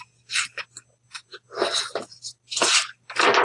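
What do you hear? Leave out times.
Paper picture book being handled and its pages turned.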